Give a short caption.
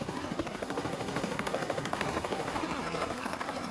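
Small battery-powered DC hobby motor spinning the plastic rotor of a homemade toy helicopter. It gives a steady motor hum under a rushing whir of the blades.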